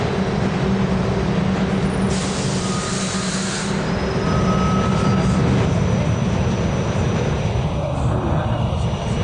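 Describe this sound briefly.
New York City subway train running through a station.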